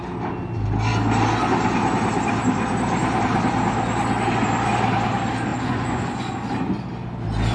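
Komatsu D20P crawler bulldozer's diesel engine running steadily under load, easing off briefly just after the start and again about seven seconds in.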